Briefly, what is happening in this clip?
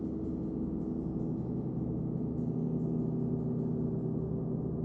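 39-inch Nepalese wind gong sounding a sustained, dense wash of low humming tones, kept going by a homemade hard rubber ball mallet. A regular throb pulses in the deepest tone, and faint high shimmer swells in and out above.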